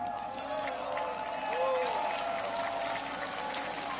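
A large audience's crowd noise, many voices together at once, during a pause in the speaker's speech, with one voice standing out briefly about two seconds in.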